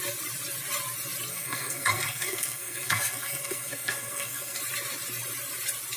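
Vegetable fritters frying in hot oil in a stainless steel pot, a faint steady sizzle, as a metal spoon turns them over. A few sharp clinks of the spoon against the pot come around the middle.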